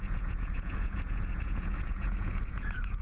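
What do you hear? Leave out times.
XTM Rage RC car driving fast over asphalt, heard from a camera mounted on the car: a constant heavy rumble of tyres and chassis vibration, with a motor whine that rises and falls in pitch as the throttle changes.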